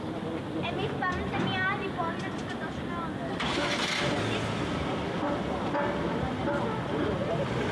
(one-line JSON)
{"title": "Volos, Greece - Metamorphosis Square in the afternoon", "date": "2016-01-13 17:06:00", "description": "Recordings of sounds on the ground floor from a 5th floor balcony. We can hear sounds from the street, a family in a park and noises from a small construction site across from them.", "latitude": "39.36", "longitude": "22.94", "altitude": "8", "timezone": "Europe/Athens"}